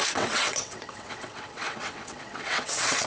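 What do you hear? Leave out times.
Nylon paracord being handled and threaded by hand.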